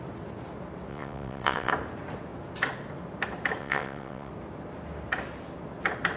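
Keys clicking on a computer terminal's keyboard as someone types a catalogue search, in irregular bursts of a few strokes over a steady low hum.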